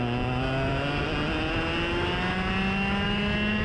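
Racing go-kart engine heard from on board the kart at speed. It gives a steady note whose pitch drifts slowly as the throttle changes.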